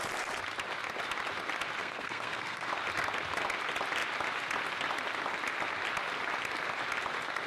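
Audience applauding: many people clapping, loudest at the start and then steady.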